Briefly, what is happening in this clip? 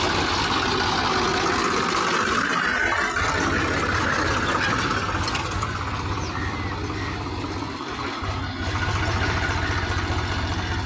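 Tractor diesel engines running as tractors with trailers pass along a lane.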